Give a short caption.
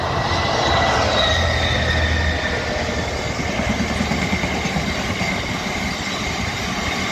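A Freightliner freight train, Class 66 and Class 59 diesel locomotives with a long rake of stone wagons, passing at speed.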